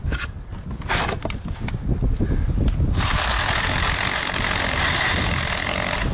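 Milwaukee Hatchet battery pruning saw running for about three seconds, starting and stopping abruptly a little after three seconds in, over steady wind noise on the microphone. A few sharp clicks of climbing gear come before it.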